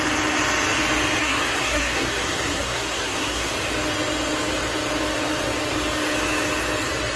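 SEGOO Rotopus M2 robot vacuum running as it vacuums and mops a hardwood floor: a steady whir from its suction motor with a low hum under it, getting slightly quieter near the end.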